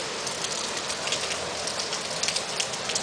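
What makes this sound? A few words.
rain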